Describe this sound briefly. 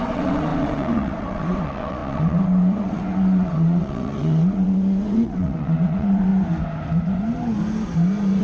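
Drift car engine revving up and down again and again, the pitch climbing and dropping through each slide, with tyres squealing and skidding sideways.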